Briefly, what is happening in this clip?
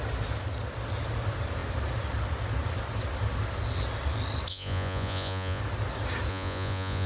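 Outdoor summer ambience.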